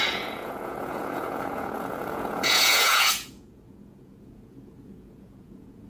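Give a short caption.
Lightsaber replica's Crystal Focus V9 soundboard playing through its small built-in speaker.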